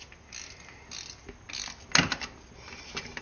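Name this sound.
ratchet wrench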